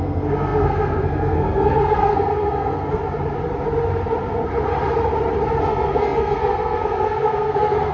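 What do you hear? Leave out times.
Bombardier Innovia Metro 300 train running at speed, heard from inside the car.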